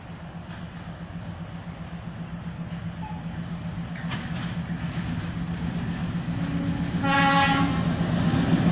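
Diesel locomotives 647-005 and 667-001 approaching at the head of a freight train, their engine drone growing steadily louder. A short horn blast sounds about six and a half seconds in. Near the end the locomotives pass close, with loud engine and wheel noise.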